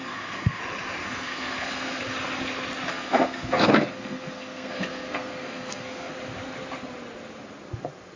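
Compact sedan's engine running as the car pulls into a parking space, a steady hum that stops shortly before the end. Two loud knocks come about halfway through.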